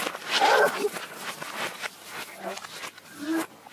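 Human voice sounds played backwards, garbled and unlike normal speech. A short, loud rustle at the very start fits a sheet of paper being torn, also played in reverse.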